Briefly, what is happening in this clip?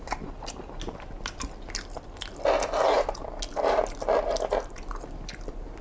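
Close-miked chewing of abalone in spicy sauce, with wet mouth clicks and smacking.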